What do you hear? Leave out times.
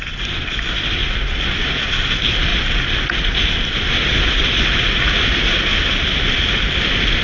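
Mountain bike rolling fast downhill on a snowy, muddy singletrack.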